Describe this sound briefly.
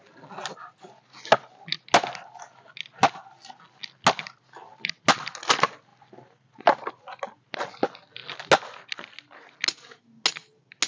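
Dry dead branches being broken up for firewood.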